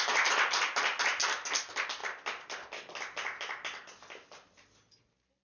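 Audience applauding, dense at first, then thinning to scattered claps that fade out; the sound cuts to dead silence about five seconds in.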